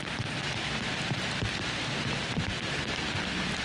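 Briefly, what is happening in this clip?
Monsoon rain falling steadily.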